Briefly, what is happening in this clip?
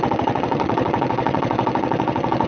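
Engine of a motorised outrigger banca running steadily under way, a fast even pulse of firing strokes.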